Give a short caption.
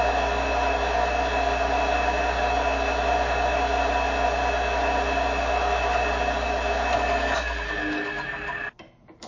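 Drill press running steadily, its bit drilling a small cross hole in a 6061 aluminium part, with a steady low hum and fixed high tones.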